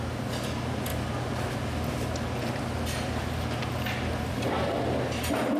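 A steady low mechanical hum, with a short burst of louder noise near the end.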